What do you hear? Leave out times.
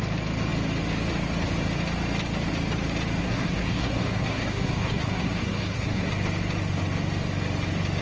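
A small vehicle's engine running steadily as it drives along a brick-paved road, heard from on board.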